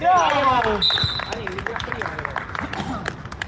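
Players shouting as a goal goes in, a short high whistle blast, then scattered hand claps and sharp knocks.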